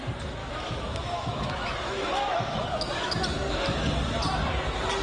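Basketball game on a hardwood gym court: the ball bouncing as it is dribbled, with short sneaker squeaks about one and two seconds in.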